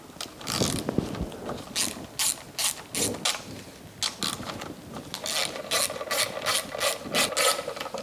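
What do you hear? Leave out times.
Hand socket ratchet clicking in quick runs as the spark plug cover bolts are backed out, with short pauses between runs.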